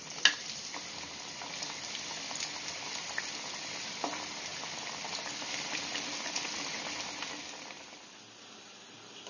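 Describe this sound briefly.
Breaded pizza rolls deep-frying in hot oil: a steady high sizzle with scattered sharp pops and crackles.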